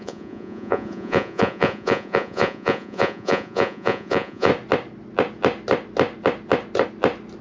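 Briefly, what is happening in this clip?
Kitchen knife chopping on a cutting board.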